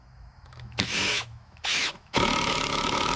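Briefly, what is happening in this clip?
DeWalt cordless drill driving long screws into the timber pieces of the angle braces.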